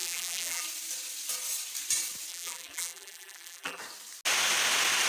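Meat frying in a wok on a gas stove, sizzling, while a metal spatula stirs and scrapes it with a few sharp clinks against the pan. About four and a half seconds in, the sound cuts abruptly to a much louder steady hiss.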